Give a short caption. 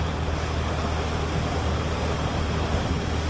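Steady wind rush buffeting an action camera's microphone, with road noise from a moving vehicle and a heavy low rumble underneath.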